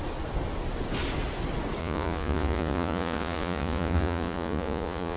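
Thunder rumbling low and continuously over a steady hiss of rain.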